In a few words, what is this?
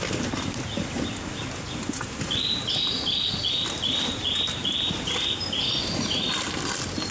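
bird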